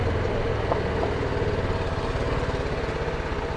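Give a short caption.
BMW G310GS motorcycle's 313 cc single-cylinder engine running at a steady pitch while being ridden, with a low rumble underneath.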